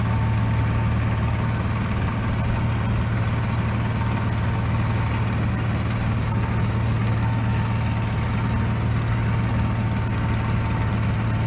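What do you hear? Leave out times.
Engine of a swather converted into a snowblower, running steadily while it works through snow, with a thin steady whine above the engine drone.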